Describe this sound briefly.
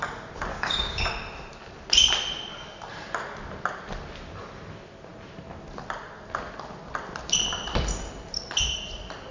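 Celluloid-type table tennis ball clicking off rubber bats and bouncing on the table in a rally, a series of sharp irregular clicks, some with a short ringing ping.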